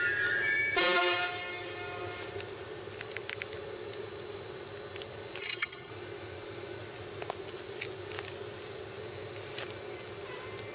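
Train wheels squealing with high steady tones, cut off by one short, very loud train horn blast about a second in. After it, a Renfe electric locomotive's steady hum, with a few faint clicks.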